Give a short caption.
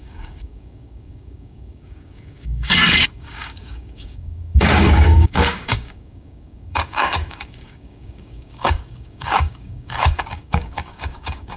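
Kitchen food-prep handling sounds: scattered knocks, scrapes and clatter of food and containers on a countertop, coming in irregular clusters.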